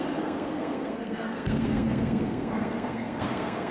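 Indistinct voices echoing in a large sports hall, with a sudden thud about one and a half seconds in.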